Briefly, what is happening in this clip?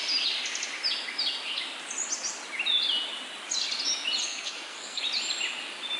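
Hot oil sizzling and crackling in a frying pan as peyaju (onion and lentil fritters) deep-fry, with a steady stream of small, high crackles.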